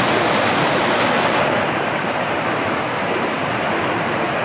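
Mountain stream rushing and splashing over rocks in a small cascade, a steady loud rush that eases slightly after about two seconds.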